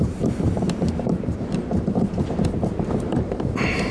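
A screwdriver driving a Phillips-head screw into the plastic door panel: small irregular clicks and ticks, with a brief rasp near the end.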